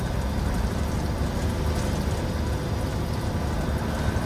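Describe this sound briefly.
Diesel engine and road noise of a 1998 Peterbilt 379 tractor, heard inside the cab while driving.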